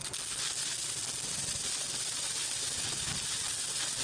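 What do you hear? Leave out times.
Stick welding arc from a 3/32-inch 7014 rod on steel, laying a tack weld. It opens with a few short bursts as the arc is struck.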